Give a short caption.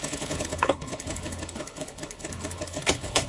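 Industrial sewing machine stitching a seam in cotton fabric, running in stretches with its motor hum coming and going, and a few sharp clicks along the way.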